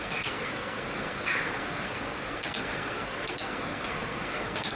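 Computer mouse clicking: sharp clicks at about five moments, most of them quick doubles, over faint room tone.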